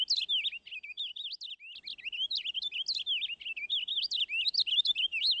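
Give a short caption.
Purple finch singing.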